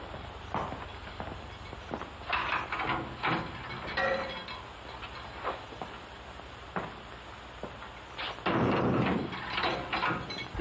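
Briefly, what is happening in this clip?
Steel cell doors clanking and sliding, with a guard's footsteps knocking on a hard floor as he walks the corridor.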